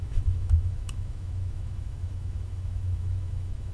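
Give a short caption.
A handful of scattered, separate clicks from a computer mouse, over a steady low hum.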